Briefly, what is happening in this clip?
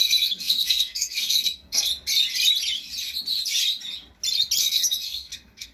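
Lovebirds chirping in rapid, high-pitched chatter, in runs broken by short pauses.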